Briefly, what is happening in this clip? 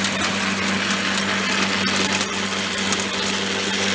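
Garden wood chipper running steadily with a constant hum, grinding a load of acorns into small chips, with a dense patter of small clicks as the nuts are chopped.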